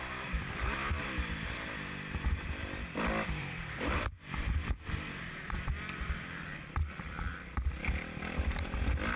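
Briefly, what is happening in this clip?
Motocross bike engine revving up and down as it is ridden hard round the track, its pitch rising and falling with the throttle, over heavy wind rumble on a helmet-mounted microphone.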